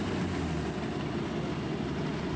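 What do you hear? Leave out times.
Engine of farm machinery close by running steadily, a loud low hum with no change in pitch.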